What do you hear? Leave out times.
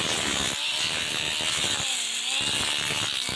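Angle grinder converted into a wheeled grass cutter, running with welded iron blades and cutting through grass: a high motor whine whose pitch wavers up and down several times.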